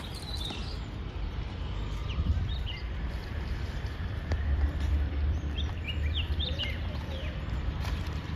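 Birds chirping in short, scattered calls over a low, steady outdoor rumble.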